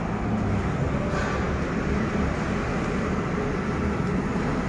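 Steady urban background noise: distant road traffic as an even, low rumble with no distinct events.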